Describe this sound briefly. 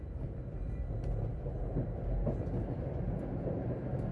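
A tram pulling away from a stop and running along its track.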